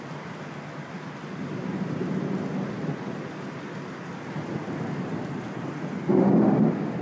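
Steady rain during a thunderstorm, with a low swell of thunder about two seconds in and a louder sudden burst about six seconds in that lasts under a second.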